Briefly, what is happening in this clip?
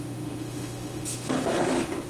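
Clicks and knocks from handling an Illustravox Standard Jr. tube-amp record player, its metal tone arm being lifted and swung out from its rest, over a steady hum from the amplifier.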